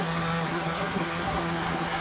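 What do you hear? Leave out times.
Electric air blower running steadily with a constant hum, inflating an inflatable water slide.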